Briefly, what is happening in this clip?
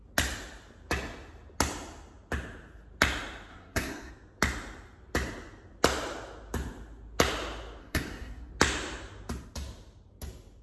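Repeated hand strikes on a wrapped striking block set on a stack of pads for karate hand conditioning, each a sharp slap-thud with a brief ring.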